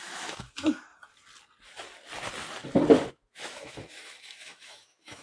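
Plastic bag rustling and crinkling in irregular bursts as it is handled and opened, with a louder knock a little after two and a half seconds in.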